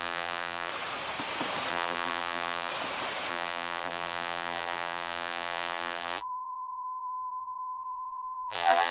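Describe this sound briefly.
Steady rushing, churning water noise as an SUV is dragged backwards out of icy lake water.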